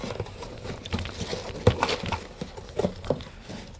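Cardboard shipping box being opened by hand: irregular knocks and scrapes as the flaps are pulled back, the sharpest knock about two seconds in.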